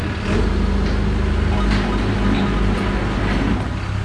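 Caterpillar backhoe loader's diesel engine running steadily under load as the machine drives forward working its front loader bucket.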